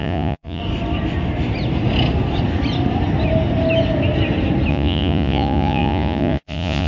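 Birds chirping in short, scattered calls over a steady outdoor background hiss. The sound cuts out completely for an instant twice.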